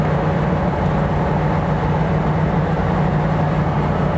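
Off-road vehicle's engine droning steadily under load, heard from inside the cab while driving through deep mud and water.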